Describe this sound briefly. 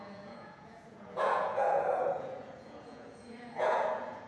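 Dogs barking in a shelter kennel block.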